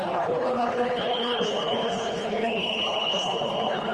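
Several men's voices overlapping indistinctly in a large sports hall, with no clear words. Two long, high, steady tones sound one after the other through the middle and latter part.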